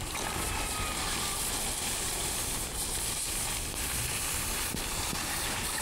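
Nylon tent fabric rustling as it is unfolded and stretched out by hand, a soft fluctuating hiss, with a couple of light clicks near the end.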